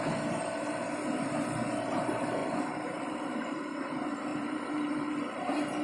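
Komatsu PC78 hydraulic excavator running steadily while its arm and bucket are operated, with an even engine tone.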